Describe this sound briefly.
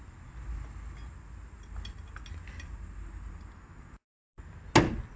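Sharp metallic knocks from tools working at the injectors of a BMW diesel engine.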